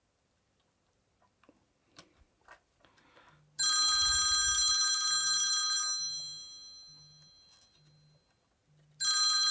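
A telephone bell rings twice, each ring lasting about two and a half seconds before dying away, with a gap of about three seconds between them. A few light clicks of small parts being handled come before the first ring.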